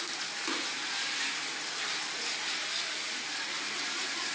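Steady rush of water churned up by small RC powerboats racing in a plastic-lined tank, with a single sharp knock about two-thirds of a second in.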